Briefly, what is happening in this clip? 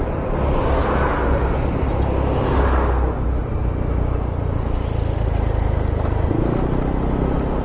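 Motorcycle riding sound at road speed: the engine running under steady, loud wind and road noise, its note shifting now and then.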